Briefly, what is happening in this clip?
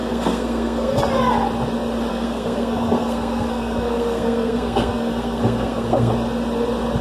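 A few short rising calls, like a cat's meows, over a steady low hum, with faint clicks and taps in between.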